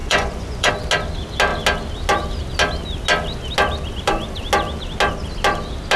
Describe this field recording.
drops falling from a leaky, damaged, rusted drainpipe, twisting a nice dynamic solo on the drainpipe base. Buddy Rich would be impressed. fresh, sunny atmosphere after heavy rain.